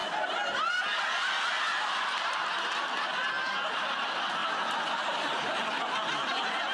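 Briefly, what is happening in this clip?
Studio audience laughing, one long unbroken wave of laughter.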